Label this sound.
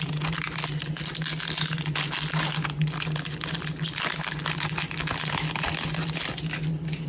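card pack wrapper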